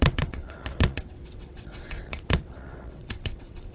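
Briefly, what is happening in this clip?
Irregular small clicks and taps of hands and materials being handled on a fly-tying bench while glue is worked into a pike fly's fibres and the eyes are readied, over a faint steady hum.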